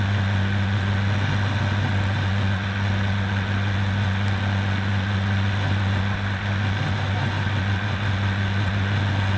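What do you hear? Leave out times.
ATR 72-600 turboprop in flight, heard inside the cockpit.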